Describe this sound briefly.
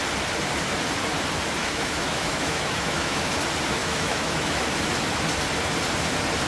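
Heavy rain falling steadily, a dense even hiss with no breaks.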